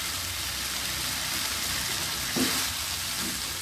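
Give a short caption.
Chilli sambal paste sizzling in hot oil in a frying pan as a wooden spatula stirs it around whole fried fish.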